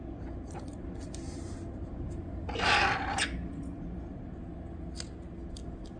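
Washi tape being handled and pulled from its roll over cardstock: quiet rustling, with one brief rasping rush lasting under a second about halfway through, and a few faint clicks.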